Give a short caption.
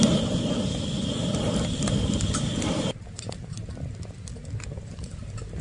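Charcoal fire under fish grilling on a wire rack: quiet crackling and ticking from the coals.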